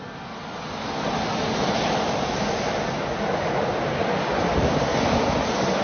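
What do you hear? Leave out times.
Keihan 3000 series electric train running close past on the platform track.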